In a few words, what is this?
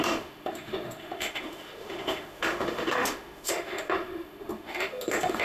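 sewing machine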